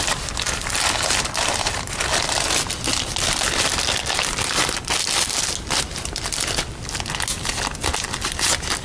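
Clear resealable plastic bag crinkling and crackling as hands handle it and the small card decks inside, with one sharper click about seven seconds in.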